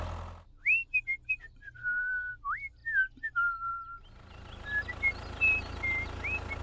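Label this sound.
whistling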